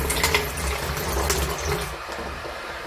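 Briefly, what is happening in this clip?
Distilled water pouring from a jug into a plastic pitcher, an uneven gurgling splash as the pitcher fills.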